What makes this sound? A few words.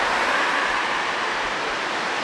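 rushing noise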